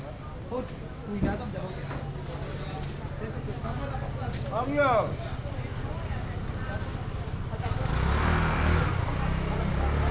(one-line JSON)
{"title": "Xinxing Rd., Banqiao Dist., New Taipei City - Walking in the traditional market", "date": "2015-07-31 07:11:00", "description": "Walking in the traditional market, Traffic Sound", "latitude": "25.01", "longitude": "121.46", "altitude": "17", "timezone": "Asia/Taipei"}